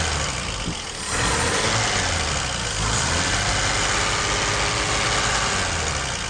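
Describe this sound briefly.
Gray Marine 140 flathead six-cylinder marine engine of a 1954 Century Resorter idling steadily.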